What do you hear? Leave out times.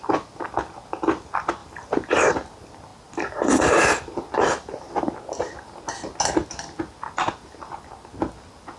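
Close-miked eating of a soft, well-cooked potato and tomato gratin.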